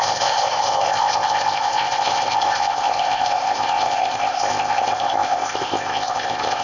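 A thin stream of water from a drinking straw trickling and splashing into the water-filled funnel of a homemade plastic-bottle fountain, with a ringing tone that slowly falls in pitch.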